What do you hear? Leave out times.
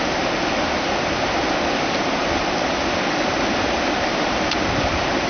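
Steady rush of river water over falls, an even hiss that does not change.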